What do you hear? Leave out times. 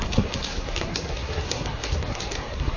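Chocolate bar wrappers crinkling and crackling in irregular clicks as the bars are handled and lifted out of a plastic tray, over a steady low rumble.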